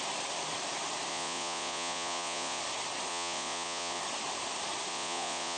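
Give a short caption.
A steady, even rushing noise, like water pouring or static hiss.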